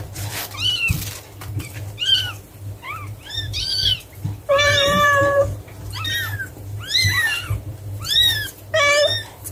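Newborn kittens mewing: about a dozen thin, high calls that rise and fall in pitch, with a longer, louder cry about four and a half seconds in.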